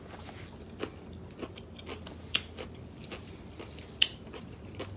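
A person chewing food close to the microphone: soft wet mouth sounds and small clicks, with two sharper clicks about two and four seconds in.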